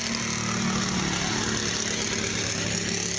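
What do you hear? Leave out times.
Mud-bog pickup truck's engine revving in about three rising and falling bursts.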